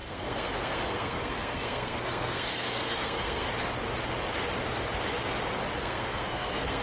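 Steady outdoor background noise, a soft even hiss, with a brief higher hiss about two and a half seconds in and a few faint ticks.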